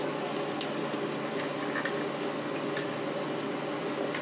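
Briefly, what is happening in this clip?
A few light clicks and clinks of kitchenware being handled over a steady low hum.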